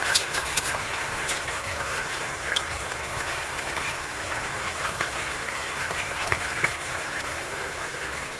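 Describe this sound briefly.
Ossobuco and onions sizzling steadily in a frying pan.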